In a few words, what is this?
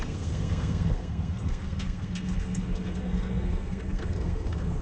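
truck engine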